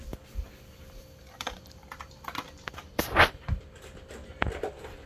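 A large dog eating from a stainless steel bowl: irregular crunching and small clinks of food against the metal, the loudest about three seconds in.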